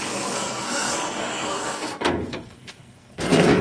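Cordless electric screwdriver driving a screw into the sheet-metal frame of a portable shed: a grinding run of about two seconds that stops with a knock. Near the end comes a short, louder thump and rustle of metal being handled.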